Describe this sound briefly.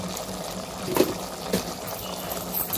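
Chicken and masala cooking in an aluminium pot on the stove, a steady bubbling hiss, with a few light knocks of a steel spoon against the pot.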